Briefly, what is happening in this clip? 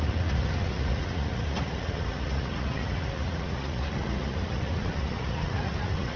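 A motor vehicle engine running with a steady low rumble.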